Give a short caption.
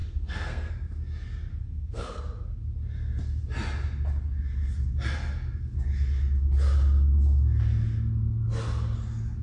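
A man panting hard from exertion after handstand push-ups.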